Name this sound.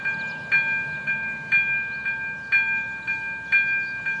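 crossing bell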